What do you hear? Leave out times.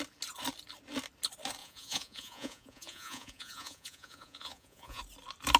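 A person biting and chewing chunks of hard ice.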